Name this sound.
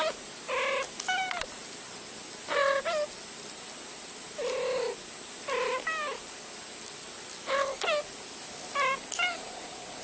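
cat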